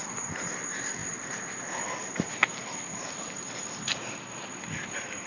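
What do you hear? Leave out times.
Insects trilling in one steady, high-pitched, unbroken tone, with a few faint clicks and scuffs, as of handling or footsteps.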